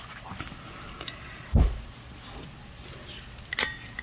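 Handling sounds on a wooden desk as a scratch-off ticket is set down: a loud dull thump about two seconds in and a sharp tap near the end, with faint rustling between.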